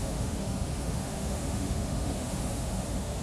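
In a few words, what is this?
paint spray gun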